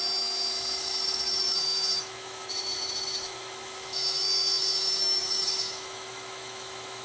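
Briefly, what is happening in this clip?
DeWalt compact router spinning steadily on a LowRider CNC gantry during a cut, a constant motor whine.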